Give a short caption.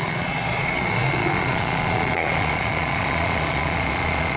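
R68A subway train standing at an elevated station with a steady high hiss.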